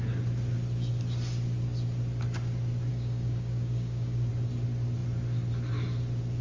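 A steady low hum with no speech. Right at the start there are knocks of a book and papers being picked up off the wooden pulpit close to the microphone, then a few faint taps and rustles.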